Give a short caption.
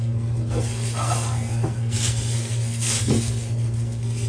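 Beef and vegetables being washed and handled in a kitchen: scattered knocks and clatter.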